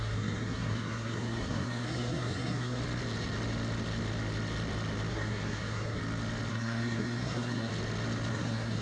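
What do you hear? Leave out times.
Champ kart's Briggs & Stratton Animal single-cylinder four-stroke engine running hard around a dirt oval, heard onboard, its note holding mostly steady with a few slight dips in pitch.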